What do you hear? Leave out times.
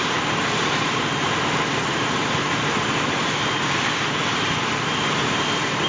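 Fire engine running steadily to pump water, with the hiss of a hose stream spraying a burning car. Late on, a short run of high-pitched beeps.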